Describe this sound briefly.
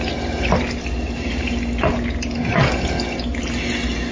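Metal tongs and a wooden spoon clicking and knocking irregularly against a pan as penne is tossed in tomato sauce, with a faint steady hum underneath.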